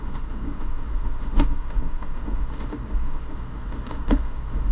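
Small hand screwdriver turning a screw into a plastic hull to fasten a small electric motor: a run of light irregular clicks and handling knocks, with two sharper clicks about a second and a half and about four seconds in.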